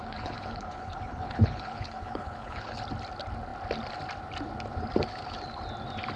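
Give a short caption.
Sea kayak being paddled on calm water: paddle blades dipping and dripping, with a few sharp knocks.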